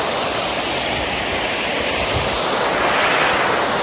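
Small waterfall on a river, water rushing over it in a steady, even noise.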